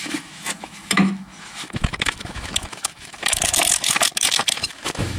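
Ratcheting spanner clicking quickly on the track rod end nut of a van's front suspension, with scattered clinks of steel tools on the joint. The rapid clicking comes in a burst a little past halfway.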